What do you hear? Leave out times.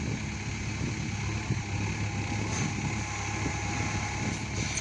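JCB 3DX backhoe loader's diesel engine running steadily under load while the backhoe arm digs.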